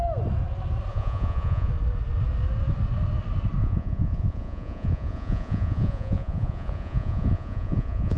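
Sur-Ron electric dirt bike's motor whining while riding, its pitch sweeping up and back down in the first half second and then wavering with the throttle, over heavy wind rumble on the microphone.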